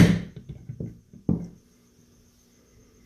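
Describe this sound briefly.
A hammer tapping a brass punch to drive out the magazine catch pin of an SMLE Mk III* rifle's trigger guard.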